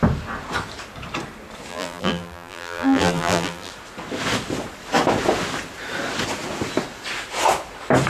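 Irregular knocks and thumps of a climber's hands and climbing shoes on the holds of a plywood home climbing board, with scuffs and steps on the crash mat, and a louder cluster about two and a half seconds in.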